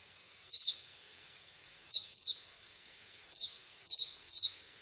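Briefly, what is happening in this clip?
Short, very high-pitched chirps, each dropping slightly in pitch. About nine of them come in small clusters of one to three.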